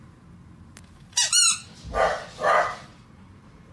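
A pet animal's short, high, wavering squeal, then two short rough calls about half a second apart.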